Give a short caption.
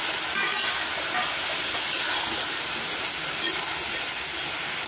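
Vegetables sizzling in oil in a metal kadai while fried aubergine, potato and a fish head are tipped in and stirred with a metal spatula. Occasional sharp clinks and scrapes of the spatula against the pan cut through the steady sizzle.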